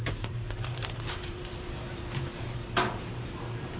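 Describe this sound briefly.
Footsteps and knocks on a submarine's steel hatch ladder and deck.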